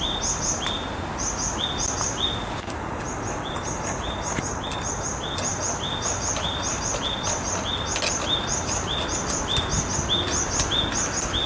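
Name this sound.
chirping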